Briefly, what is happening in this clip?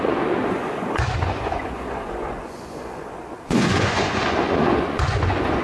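3-inch 25-shot shell cake firework firing its shells.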